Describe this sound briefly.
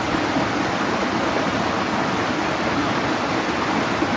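Small waterfall in a forest creek spilling over rocks: a steady, unbroken rush and splash of water.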